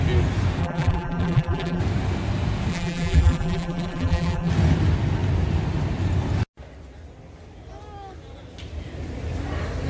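Steady road-traffic noise from a busy street, with a heavy low rumble. About six and a half seconds in it cuts off abruptly to a much quieter background.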